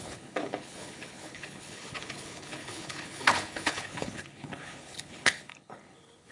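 Cloth wiping a whiteboard clean, a steady rubbing with a few short knocks, and a sharp click near the end.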